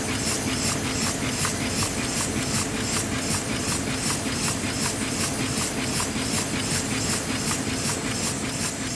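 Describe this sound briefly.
Printing press running.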